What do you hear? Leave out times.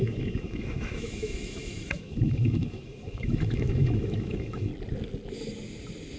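Scuba regulator breathing heard underwater.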